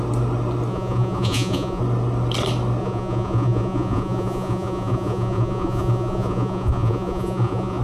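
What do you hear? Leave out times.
Steady low hum of a ventilation fan in a small tiled room.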